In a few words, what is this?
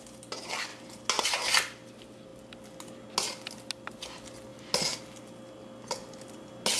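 tongs and bowl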